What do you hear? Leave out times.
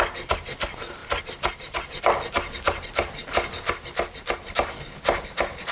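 Chef's knife chopping a bunch of fresh dill on a wooden cutting board.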